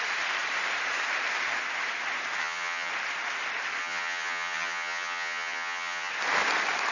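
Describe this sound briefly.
Audience applauding, a large crowd clapping.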